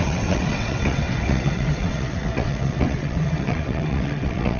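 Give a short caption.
Small steam tank locomotive hauling a vintage carriage past, with steam and the clicking of wheels over the rails.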